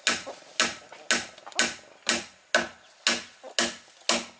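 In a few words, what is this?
tool strikes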